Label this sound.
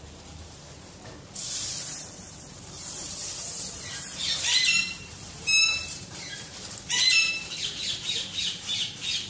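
parrot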